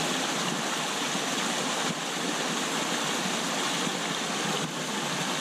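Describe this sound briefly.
Small stream rushing and splashing over mossy rocks in a short white-water cascade: a steady rush of flowing water.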